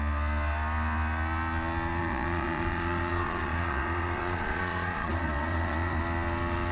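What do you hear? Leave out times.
Kawasaki Ninja 400's parallel-twin engine heard onboard while accelerating on track.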